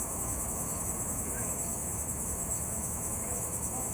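Steady, high-pitched chorus of insects trilling with a fine even pulse, over a low rumble.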